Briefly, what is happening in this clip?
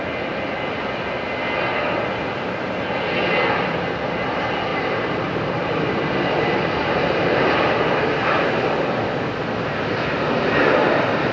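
Boeing 737-800's CFM56-7B turbofan engines at takeoff thrust through the takeoff roll and lift-off.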